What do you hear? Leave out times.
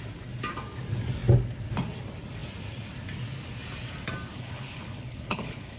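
Beaten egg sizzling in hot oil in a large iron wok over a gas wok burner.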